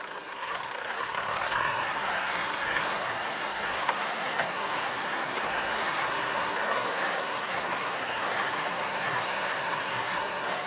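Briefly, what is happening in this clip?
Diesel engine of a John Deere tractor running under load as it pulls a chisel plow through the soil, its pitch sagging and rising again several times.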